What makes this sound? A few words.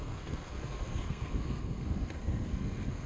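motorcycle engine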